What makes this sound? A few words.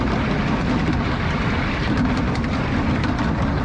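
roller coaster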